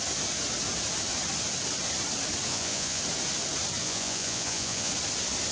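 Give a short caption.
Waterfall rushing in a steady, unbroken roar, with no bird calls standing out.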